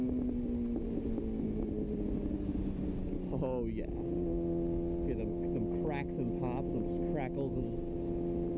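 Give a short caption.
Yamaha YZF-R6's 600 cc inline-four engine pulling through the gears, its pitch dropping at each upshift.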